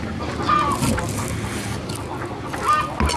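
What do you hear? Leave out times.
Cleaver cutting raw beef on a thick wooden chopping block.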